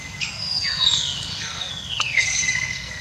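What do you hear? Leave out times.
High whistled animal calls, each sliding down in pitch and levelling off, come again and again in overlapping runs. Under them runs a steady low outdoor rumble.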